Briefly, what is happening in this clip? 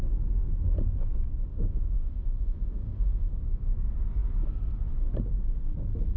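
A car driving, with a steady low rumble of road and engine noise. Brief light knocks come through now and then, irregularly.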